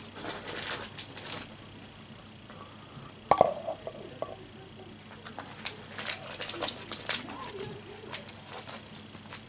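Light handling sounds of booster packs and packaging being picked up and moved: scattered soft clicks and crinkles, with one sharper knock about three and a half seconds in.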